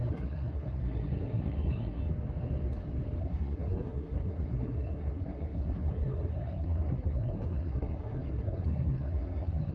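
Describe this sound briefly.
Electric commuter train running along the line, heard from on board.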